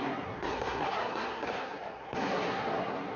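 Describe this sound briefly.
Aerial firework shells bursting.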